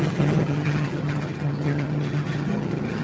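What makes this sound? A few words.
vehicle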